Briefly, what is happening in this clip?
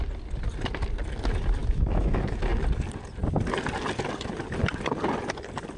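Mountain bike running down a rocky trail, recorded on the bike rider's action camera: tyres, frame and drivetrain rattle and clatter constantly over rocks.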